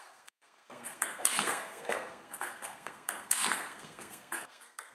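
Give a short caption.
Table tennis ball being struck in repeated forehand topspin loops against backspin: sharp clicks of the celluloid/plastic ball off the rubber racket and the table top, several strokes in quick succession.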